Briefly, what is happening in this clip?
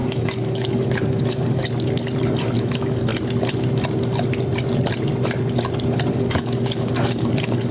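Bathroom sink tap running into the basin, with a steady hum.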